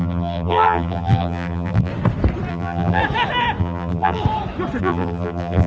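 Football kicked several times, sharp single thuds a second or so apart, the first just after the free kick is struck, between short shouted calls from players, with no crowd noise.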